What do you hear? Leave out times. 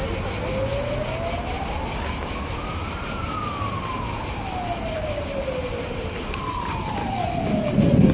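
A steady, high, fast-pulsing insect chorus is the loudest sound throughout.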